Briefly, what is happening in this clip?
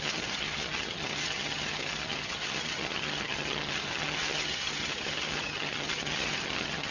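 Heavy rain falling in a thunderstorm, a dense steady hiss.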